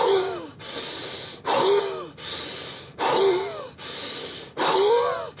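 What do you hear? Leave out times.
A man's rapid, forceful breathing drill, the Kriya yoga breathing also used in the Wim Hof method.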